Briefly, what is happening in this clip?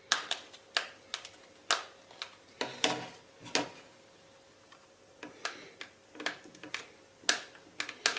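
Irregular clicks, taps and short scrapes of plastic and metal as an Alcatel 3C smartphone is handled and pried apart with a blade, some coming in quick clusters. A faint steady hum runs underneath.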